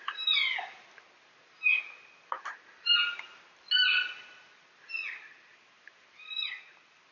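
Repeated cat-like mewing calls, each a short call that falls in pitch, about six of them roughly a second apart, fading toward the end. A single sharp click falls between two of the calls.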